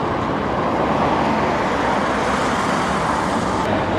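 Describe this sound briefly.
Steady road-traffic noise at a city intersection.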